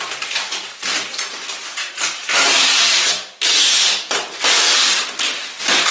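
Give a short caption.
Bubble wrap and plastic packing film rustling and crinkling as they are handled, broken by several long screeching pulls of plastic off a roll.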